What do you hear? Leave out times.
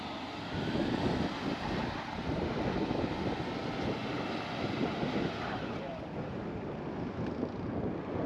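A Chevrolet Silverado pickup and a Jeep SUV running hard as the pickup tows the Jeep out of deep snow on a strap, the Jeep's wheels spinning and throwing snow. Wind buffets the microphone throughout.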